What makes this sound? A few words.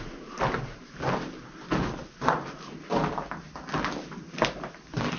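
footsteps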